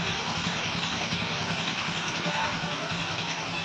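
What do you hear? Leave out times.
Eicher 368 tractor's diesel engine idling steadily, slowly growing quieter, under a steady hiss of rain.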